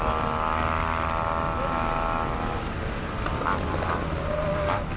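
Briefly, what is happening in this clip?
BMW R1200 GS Adventure boxer-twin engine running at highway speed under heavy wind rush, its note rising and falling as the throttle is opened and eased.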